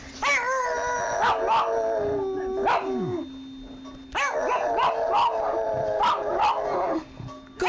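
Pug howling in two long, wavering notes that slowly fall in pitch, with a short break about halfway.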